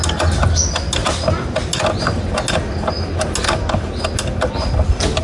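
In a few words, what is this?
hand tool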